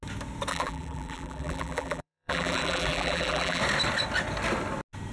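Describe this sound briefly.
Toy tram rolling along the track.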